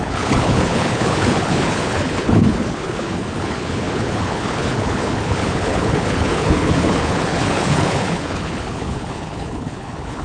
Whitby, UK - Rising tide ...
Incoming tide ... open lavaliers on t bar fastened to fishing landing net pole ...